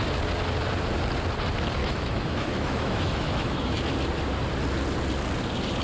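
Racing kart engine running steadily under way, largely covered by heavy wind rush on the onboard camera's microphone.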